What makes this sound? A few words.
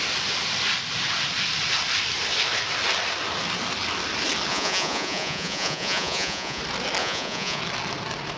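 jet engine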